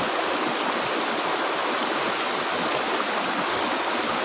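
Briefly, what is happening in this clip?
Clear, shallow river babbling over and around boulders in small rapids: a steady, unbroken rush of water.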